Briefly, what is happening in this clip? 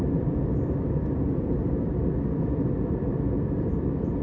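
Steady cabin noise inside an Airbus A321neo at cruise: a constant low rumble of engines and airflow along the fuselage.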